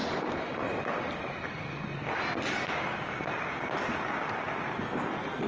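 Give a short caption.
Firecrackers going off over a steady crackling hiss, with a string of sharp bangs scattered through.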